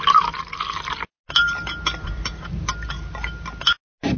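Water pouring from a glass pitcher into a textured drinking glass over passion fruit and lemon honey, lasting about a second and a half. Then a series of sharp clinks on the glass, which rings on between them and stops near the end.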